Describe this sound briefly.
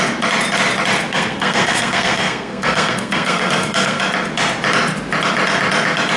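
Two metal ice cream roll spatulas chopping bitter gourd into milk on a metal cold plate.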